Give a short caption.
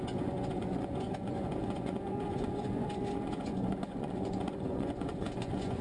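Ford Fiesta ST rally car's engine running hard, heard from inside the cabin, with gravel noise from the tyres and underbody.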